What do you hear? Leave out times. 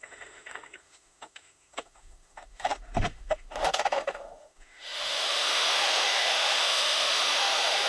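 A random orbit sander runs on a wooden end-grain cutting board and stops.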